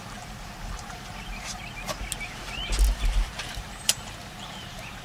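Rod and reel being worked against a hooked striped bass: a few sharp clicks and knocks from the tackle, a brief low rumble of wind or handling on the microphone, and a few short high chirps, over a faint steady low hum.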